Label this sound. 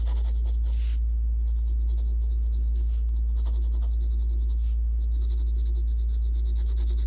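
pencil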